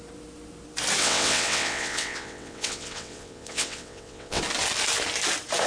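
Plastic freezer bags rustling as a bag of frozen chicken is pulled out of a freezer, with a few light clicks. About four and a half seconds in there is a sharp thud as the freezer door is pushed shut, then the plastic bag crinkles and a loud clunk near the end comes as the frozen chicken is tipped into a metal stockpot.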